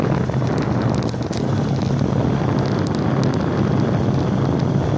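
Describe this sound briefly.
Kapchai underbone motorcycle's small single-cylinder engine running as it rides along, with wind noise on the microphone.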